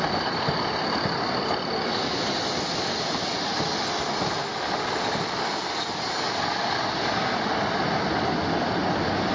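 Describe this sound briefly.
Class 150 Sprinter diesel multiple unit running slowly past.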